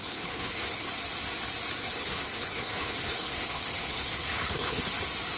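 Ground beef sizzling steadily in a pot on an induction cooktop, with one short crackle near the end.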